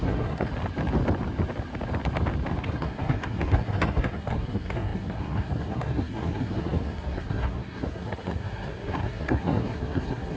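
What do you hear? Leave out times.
Steam-hauled passenger train running, heard from an open coach window: the wheels clatter over the rails amid rushing air.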